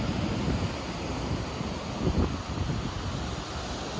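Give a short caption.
Steady roar of Skógafoss, a large waterfall, heard close up, with gusts of wind buffeting the microphone.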